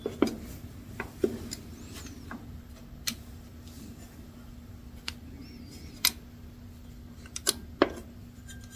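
Scattered small clicks and snaps of rubber spark plug wire boots being pressed onto the distributor cap terminals of a Ford three-cylinder tractor, over a faint steady hum.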